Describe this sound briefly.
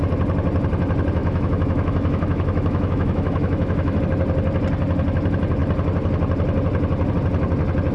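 Small wooden boat's hand-cranked engine running steadily while the boat is under way, a constant even drone with no change in speed.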